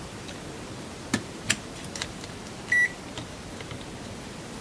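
A multimeter's continuity beeper gives one short beep about three seconds in, during a test of the board's tantalum capacitors for a short circuit. Two faint clicks of probe tips on the circuit board come before it.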